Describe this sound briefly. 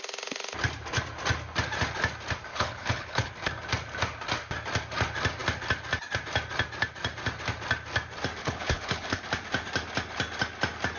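Steady, fast hammering on hot steel as a bearing ball is forged into a knife blade.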